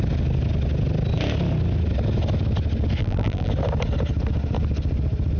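Off-road vehicle engine running steadily at low revs close to the microphone, a fast, even low chugging, with a few light clicks and rattles over it.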